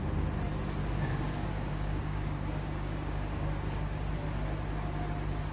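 Steady low hum with a faint hiss underneath: constant background noise.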